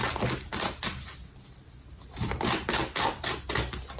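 A tarot deck being shuffled by hand: quick papery clicks and flicks of cards, in two bursts with a short pause between.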